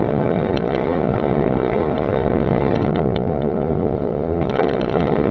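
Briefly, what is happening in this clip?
Steady tyre and road noise of a vehicle rolling along a rough, narrow tarmac lane, with frequent small rattles and clicks.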